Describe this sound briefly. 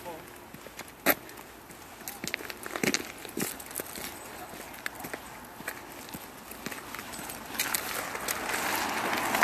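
Footsteps of people walking on an asphalt road: soft, irregular steps throughout.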